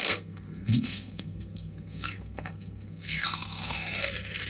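Duct tape being peeled off a wall in short rips, the loudest one just after the start, then several fainter tugs and a longer peel near the end.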